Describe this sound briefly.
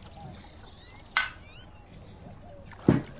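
Small birds chirping in the background in short, scattered calls, over a steady faint high hiss.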